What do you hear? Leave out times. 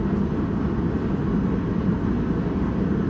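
Hand hammer striking steel, each blow ringing. A couple of single blows come first.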